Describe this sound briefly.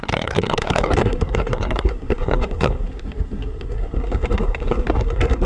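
Radio-controlled truck driving: after a few scattered clicks and rattles.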